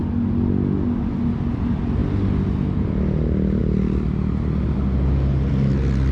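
Road traffic: car and motorcycle engines running past close by, a steady drone with one engine note swelling and fading near the middle.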